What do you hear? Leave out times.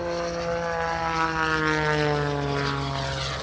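Engine of a single-engine aerobatic propeller plane flying past.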